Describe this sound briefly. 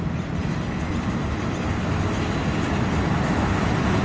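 Southern Shorthaul Railroad diesel locomotive approaching with a container freight train, its engine hum growing steadily louder as it nears.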